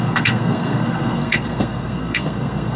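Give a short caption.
Inside a Shinkansen bullet train car.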